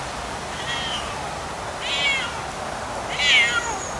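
A Siamese cat meowing three times, about a second apart: short, high calls, the last one loudest and trailing downward in pitch.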